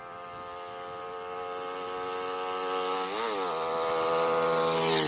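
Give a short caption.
Suzuki Raider R150 motorcycle with an Orion open pipe and its silencer insert fitted, accelerating toward and past the listener.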